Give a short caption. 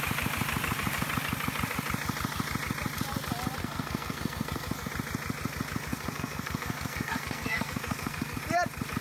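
Single-cylinder diesel engine of a Kubota two-wheel walking tractor running steadily under load in deep paddy mud, its even chugging beat unbroken throughout.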